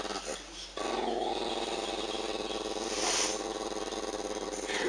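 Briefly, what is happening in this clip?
Small long-haired dog growling with its teeth bared.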